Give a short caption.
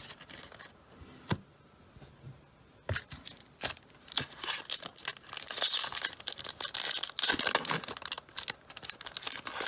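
A foil trading-card pack is torn open and its wrapper crinkled.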